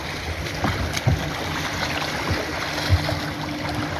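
Small river waves washing over a sandy shore, with a few low thumps. A faint steady hum joins about halfway through.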